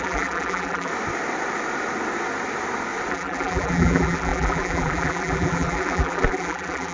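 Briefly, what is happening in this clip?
Steady machine whir like an electric fan running.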